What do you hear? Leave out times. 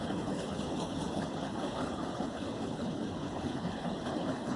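Freight cars of a passing train rolling by, a steady rumble of steel wheels on the rails.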